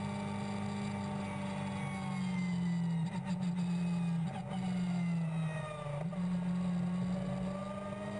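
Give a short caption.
Race car engine heard from inside the cabin, rising in pitch as it accelerates up through the gears, holding a long high pull on a straight.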